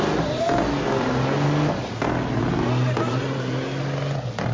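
Diesel semi-truck engines at full throttle in a drag-race launch, pulling hard under load. The engine note climbs and drops back with each gear shift, about every second and a half, with a high whistle rising and dipping above it.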